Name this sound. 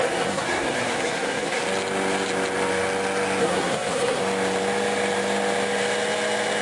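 vacuum cleaner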